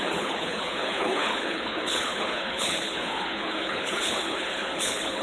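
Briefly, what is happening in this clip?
Loud, steady din of a metal fabrication shop, with a few louder knocks and surges.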